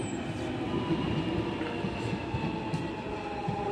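London Underground 1996 Stock Jubilee line train pulling away and receding, a steady motor whine sinking slowly in pitch over the rumble of wheels on the track.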